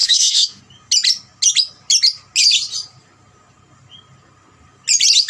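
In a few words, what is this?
lovebird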